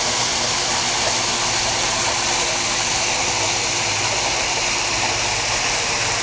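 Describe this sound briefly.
Backyard pool waterfall splashing down brick steps into the pool: a steady, unbroken rush of water, with a low steady hum underneath.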